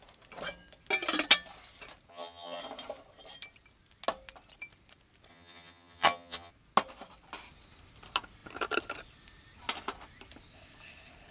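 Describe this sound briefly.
Coffee gear being handled: scattered clinks and taps of a metal kettle, a hand coffee grinder and a glass jar of coffee beans.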